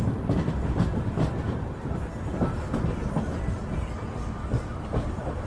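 Patalkot Express passenger coaches running through a station: a steady low rumble of wheels on rails, with sharp, irregular clacks as the wheels cross rail joints.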